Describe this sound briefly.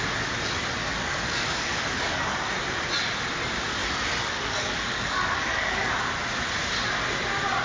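Steady, even background noise with faint scattered voices.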